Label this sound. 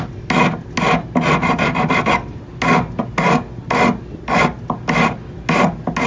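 metal file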